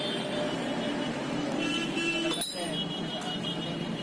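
Steady background street noise of passing traffic, with distant voices, that drops out for a moment a little over halfway through.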